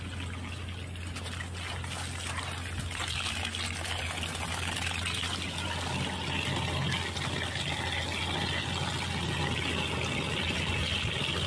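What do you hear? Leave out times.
Water running from a hose into a plastic knapsack sprayer tank, filling it; the splashing grows steadily louder.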